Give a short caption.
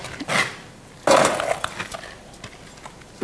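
Straightedge drawn across fresh cement-mortar plaster between wooden guide strips in repeated scraping strokes, striking off the excess mortar of the finishing coat.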